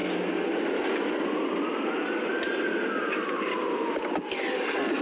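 An emergency vehicle's siren in a slow wail: its pitch rises for about two seconds, falls for about two more, and starts rising again near the end, over steady street traffic noise.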